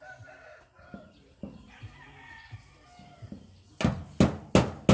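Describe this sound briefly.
Two hammer blows.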